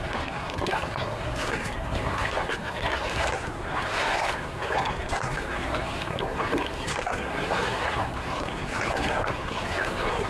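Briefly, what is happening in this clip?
Water splashing and lapping against the bow of a plastic Rainbow Oasis 430 kayak as it is paddled across a lake.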